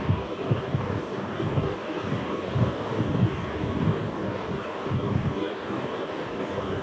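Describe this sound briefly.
Steady background hiss with many soft, irregular low thumps and flutters, the kind of muffled noise picked up when something brushes or buffets a phone's microphone.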